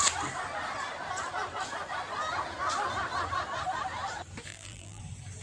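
A group of people laughing and snickering, cutting off suddenly about four seconds in.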